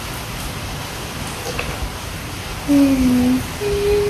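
Young girl humming two short notes near the end, the first dipping slightly and the second a little higher. Before that, faint handling of small plastic toy pieces with one small click.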